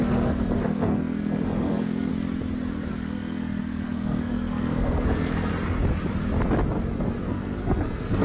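Motorbike riding along a road, its engine running steadily under heavy wind buffeting on the microphone.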